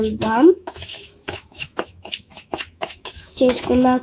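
A utensil clinking and scraping against a steel mixing bowl in a run of quick, irregular taps while flour is being stirred.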